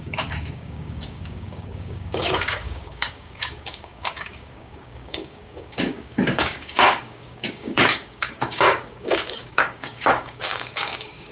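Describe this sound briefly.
Small plastic baggies of diamond-painting drills being handled on a table.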